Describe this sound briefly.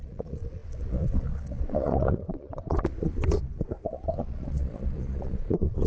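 Water sloshing and splashing against a camera at the waterline as a swimmer comes alongside.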